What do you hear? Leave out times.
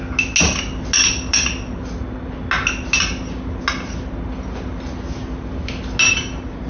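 Metal spoon clinking and tapping against the rim of a kadhai and a small cup while milk powder is stirred into hot milk: about a dozen short, ringing clinks.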